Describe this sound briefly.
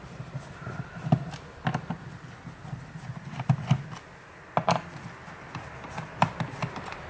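Screwdriver working the captive screws out of a Dell Latitude 3380's plastic bottom cover: irregular small clicks and taps of the tool and hand against the case.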